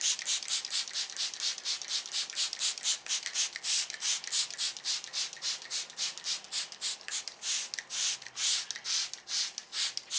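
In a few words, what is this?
spray bottle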